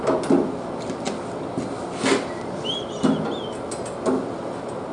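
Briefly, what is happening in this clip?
Diagonal cutters and thin steel mechanics wire being handled: a handful of light, sharp clicks and taps.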